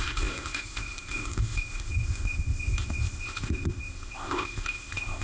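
Outdoor rustling and footsteps with a steady high-pitched tone throughout, and two sharp knocks close together about two-thirds of the way in.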